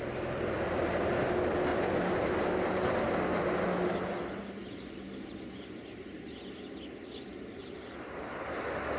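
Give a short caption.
Diesel locomotive engine droning as it approaches, swelling and fading.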